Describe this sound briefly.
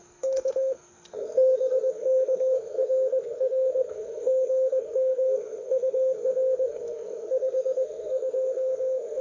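Morse code (CW) from a ham radio transceiver: a single tone near 500 Hz keyed in dots and dashes, calling CQ on the 15-metre band, with quiet gaps between characters.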